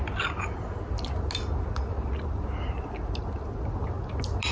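Metal spoon clicking softly a few times against a ceramic mug of soup, then mouth sounds of tasting a spoonful, and one sharp clink near the end. A low steady hum runs underneath.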